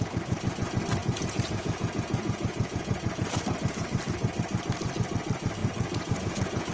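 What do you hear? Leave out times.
Small fishing boat's engine running steadily with a fast, even chugging beat.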